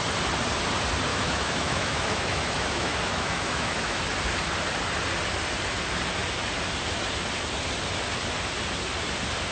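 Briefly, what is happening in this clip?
Steady rushing noise of water tumbling down a small rocky cascade waterfall.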